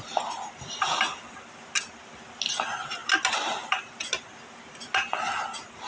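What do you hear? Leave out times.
Small screwdriver clicking and scraping against screws in a brass clock case.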